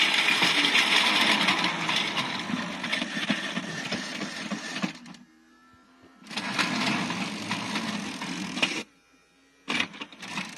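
Plarail battery-powered toy trains running on plastic track, the gear motor whirring and the plastic wheels clattering as they climb the mountain grade. It comes in three stretches, breaking off almost to silence about four and a half seconds in and again about eight and a half seconds in.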